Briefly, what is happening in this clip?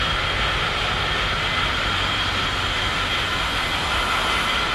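Engine room din of a B&W two-stroke marine main engine running at 51 rpm.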